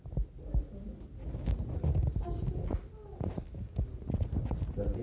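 Low rumbling handling noise with a series of sharp knocks and clicks on a tabletop, the loudest just before the end, and faint voices in the background.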